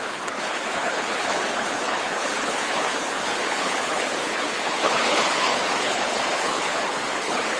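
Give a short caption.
Ocean surf washing against the shore as a steady rush.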